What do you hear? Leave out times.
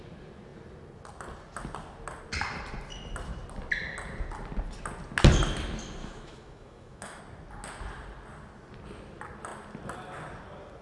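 Table tennis ball clicking off rubber-faced paddles and the table, sharp separate ticks of play.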